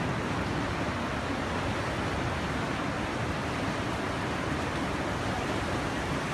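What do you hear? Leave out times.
The Partnach river rushing through its narrow rock gorge.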